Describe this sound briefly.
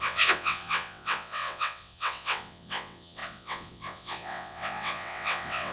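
Chakor partridge calling.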